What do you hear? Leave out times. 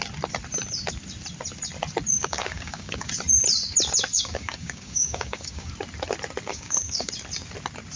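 A bird calling in several bouts of short, high chirps, the loudest sounds here, over the steady hiss of rain with many scattered drip taps.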